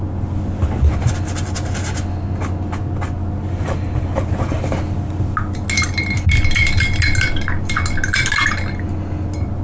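Light clinking and rattling of glass or dishware, a run of quick taps with a faint ring lasting about three seconds, starting about five and a half seconds in, after a few scattered soft clicks.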